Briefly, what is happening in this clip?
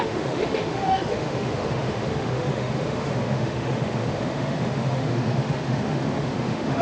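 Shallow rocky stream rushing steadily over stones, a continuous wash of water.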